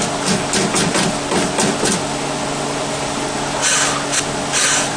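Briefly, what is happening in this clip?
A small geared DC motor on a scratch-built model railroad crane.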